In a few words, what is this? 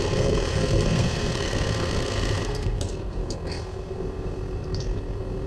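sewing machine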